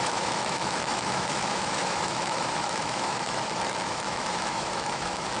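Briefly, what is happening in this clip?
Steady rain falling on a car's glass and roof, heard from inside the car, with fine drop ticks throughout.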